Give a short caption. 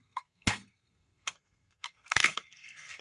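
Bamboo being chopped and split with a machete: an irregular string of sharp knocks and cracks.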